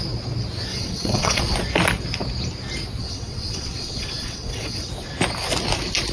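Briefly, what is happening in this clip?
Insects chirring steadily in a constant high, thin drone.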